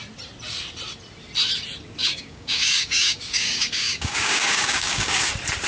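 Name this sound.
palm fronds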